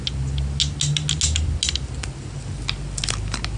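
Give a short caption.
Red foil candy wrappers crinkling as they are handled in the hand.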